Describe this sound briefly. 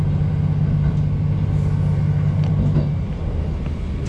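Diesel train running along the line.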